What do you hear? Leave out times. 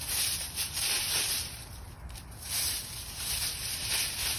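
Hens scratching and pecking through dry fallen leaves: an irregular crackling rustle of leaf litter, over a steady low rumble.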